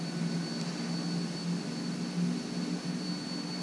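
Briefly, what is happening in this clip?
An aircraft passing over.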